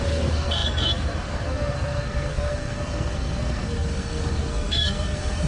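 Street traffic on a wet road, a steady low rumble, with a small vehicle horn giving two quick short beeps about a second in and one louder beep about five seconds in.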